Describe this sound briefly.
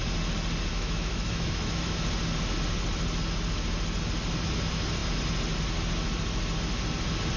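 Helicopter in flight: steady, loud rotor and turbine engine noise with a low drone underneath and a faint high whine on top.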